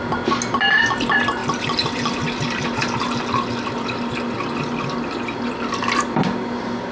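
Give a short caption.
Grain alcohol poured from a bottle into a glass Pyrex measuring cup, the liquid splashing and trickling into the glass.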